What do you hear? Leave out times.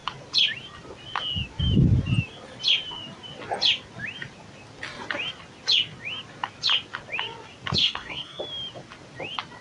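Twenty-day-old peachicks peeping over and over, short high chirps that slur up and down.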